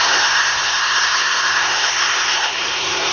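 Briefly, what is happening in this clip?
Corded electric saw running steadily while cutting through a corrugated plastic septic tank riser.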